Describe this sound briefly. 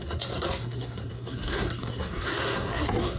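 Gift wrapping paper being torn and crumpled off a small box, with scattered crackles and rustles.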